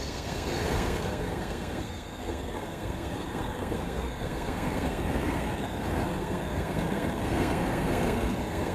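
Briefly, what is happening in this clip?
Freight train of hopper cars rolling past, a steady rumble of wheels on rail with some clacking.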